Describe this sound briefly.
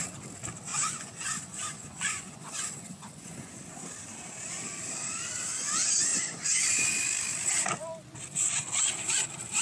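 Brushless electric motor of a Losi LST 2 RC monster truck whining up in pitch in repeated bursts of throttle, with tires scrabbling in loose sand and short clattering knocks from the chassis and suspension as it drives over and lands off sand piles.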